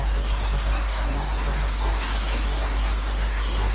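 Steady electrical noise of the recording chain: a thin high whine, a low hum and an even hiss. Two faint clicks come a little past the middle.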